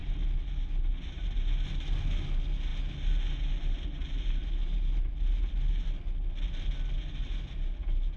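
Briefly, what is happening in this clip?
Suzuki Grand Vitara driving along a grass track: a steady rumble of engine and tyres, with wind buffeting the microphone.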